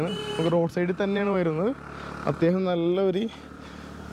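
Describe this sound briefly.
A man talking.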